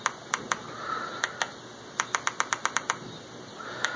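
A series of short, faint clicks as the highlight is stepped key by key across Kodi's on-screen keyboard. They come singly at first, then in a quick run of about eight in the last second and a half.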